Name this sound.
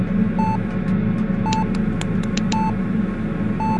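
heart monitor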